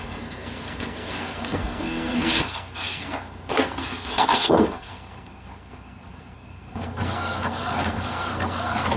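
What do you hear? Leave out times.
Epson SureColor P800 inkjet photo printer at work: its motors run steadily with scattered clicks.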